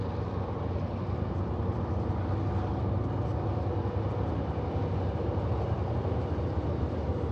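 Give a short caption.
Diesel freight locomotives approaching and passing, their engines running steadily.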